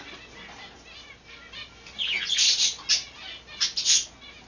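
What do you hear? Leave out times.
Can of Great Stuff expanding foam sealant hissing and sputtering out through its applicator straw in short spurts.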